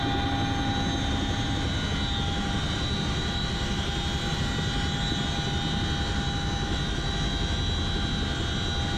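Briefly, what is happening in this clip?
CH-47 Chinook tandem-rotor helicopter hovering low over water, first heard from outside as a steady rushing noise.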